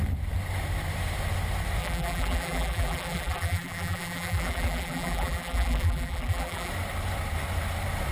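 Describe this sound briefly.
In-cabin sound of a BMW E46 M3's straight-six engine running hard at track speed, with road and wind noise. Loud and fairly steady, with a few brief breaks in the sound.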